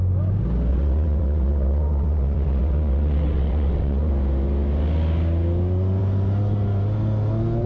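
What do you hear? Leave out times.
Side-by-side UTV engine running under throttle.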